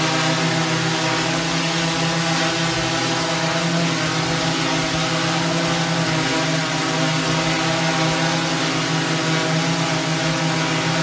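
DJI Mavic 3 quadcopter hovering, its four spinning propellers making a steady hum of several tones over a hiss of moving air.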